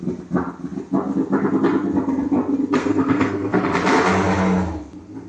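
Tuned VAZ 2102's four-cylinder engine running loud and uneven through a side-exit exhaust, with repeated throttle blips. The revs are held up from about three and a half seconds in, then fall back near the end. This is the freshly built engine's first run.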